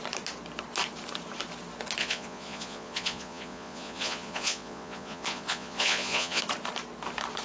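Scissors snipping open a clear plastic bag, the plastic crinkling and crackling as it is handled. The sound comes as irregular sharp clicks and rustles, some in quick clusters.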